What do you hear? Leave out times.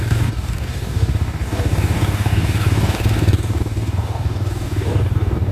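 Motorcycle engine running at a steady pace while riding, with other motorcycles passing close by.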